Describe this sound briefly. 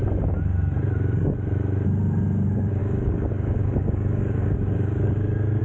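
Kawasaki Ninja 400's parallel-twin engine running through a Kemimoto aftermarket muffler under steady throttle while riding, its pitch climbing slowly.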